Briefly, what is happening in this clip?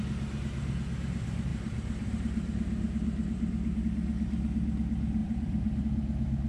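Twin-turbo V8 of a Saleen Mustang, run by a newly fitted Holley Terminator X fuel injection, just fired up.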